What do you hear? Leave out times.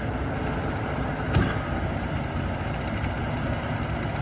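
Diesel locomotive engine running steadily.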